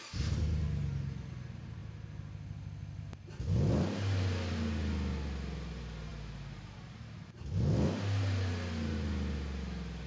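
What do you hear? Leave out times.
A 2014 Chevy Silverado's engine heard through its factory exhaust.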